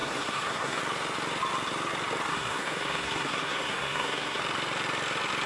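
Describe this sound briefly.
Small engine driving a roller-type sugarcane juice crusher, running steadily.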